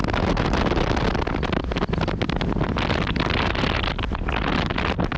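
Wind buffeting the microphone heavily in irregular gusts over the steady noise of a car on the move.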